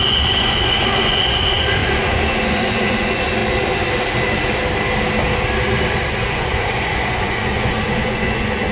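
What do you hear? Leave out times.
Tokyo Metro Tozai Line 05 series train with permanent-magnet synchronous traction motors running between stations in the subway tunnel: a steady rumble of wheels and running gear.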